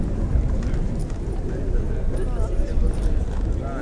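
Hoofbeats of an Anglo-Arab filly trotting in hand on turf, over a steady low rumble.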